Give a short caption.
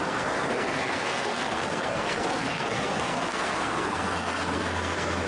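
Small waves washing in over the shallows and sand, each wash swelling and easing away in three long surges.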